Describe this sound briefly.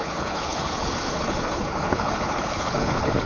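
Sikorsky S-76 air-ambulance helicopter running on the ground, its turbine engines and turning rotor making a steady hum.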